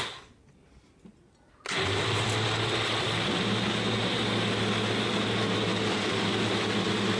Sound effects > Objects / House appliances
Máy Xay Sinh Tố - Blender
Blender sound. Record use iPad 2, 2025.08.04 11:05